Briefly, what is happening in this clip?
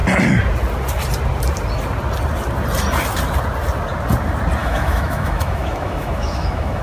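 Outdoor ambience of a steady low rumble with faint high chirps.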